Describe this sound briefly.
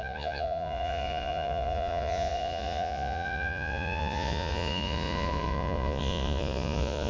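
Electric go-kart motor whining.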